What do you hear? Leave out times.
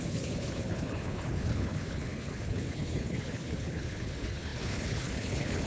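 Storm wind buffeting the microphone in a steady low rumble.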